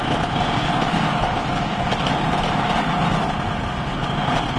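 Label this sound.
motorcycle engine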